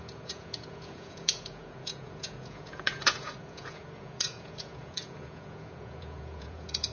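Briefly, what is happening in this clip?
Sharp metal clicks and clinks at irregular intervals as a washing machine motor and its steel mounting bracket are handled and set in place.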